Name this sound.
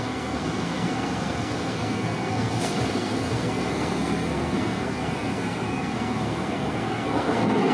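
train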